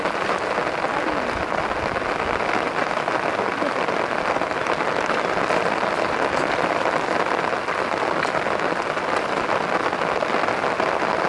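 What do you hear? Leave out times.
Steady rain falling on a flooded field, an even hiss that holds without a break.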